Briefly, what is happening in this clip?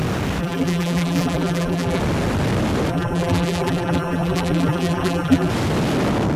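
Straight-piped BMW E36 M3 inline-six at full throttle, accelerating hard from a rolling start, heard from inside the car with heavy wind buffeting on the microphone.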